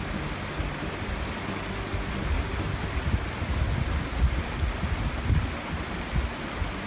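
Shallow rocky river running over stones, a steady rushing wash, with a few low thumps about two-thirds of the way through.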